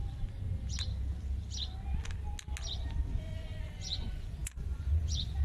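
A bird chirping repeatedly, short high chirps about once a second, over a steady low rumble, with several sharp clicks.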